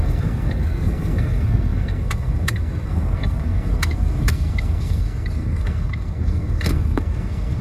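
Inside a car's cabin while driving slowly over cobblestones: a steady low rumble of engine and tyres on the stone. A faint regular ticking runs under it, about one and a half ticks a second, and a few sharp clicks and rattles break in.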